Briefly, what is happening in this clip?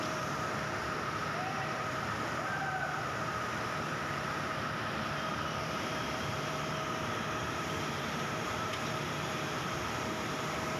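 Steady, loud machinery din of a steelworks continuous casting machine.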